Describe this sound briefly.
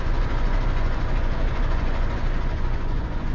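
Steady low drone of an idling lorry's diesel engine.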